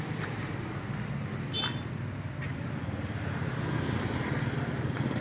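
Steady low rumble of street traffic, with a few light clicks and a short metallic clink about one and a half seconds in.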